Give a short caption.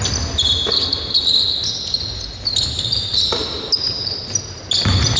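Basketball being dribbled on a hardwood court, with repeated short, high-pitched squeaks of sneakers on the floor, echoing in a large, nearly empty arena.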